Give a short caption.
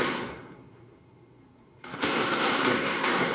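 Hands clapping in quick applause, in two runs.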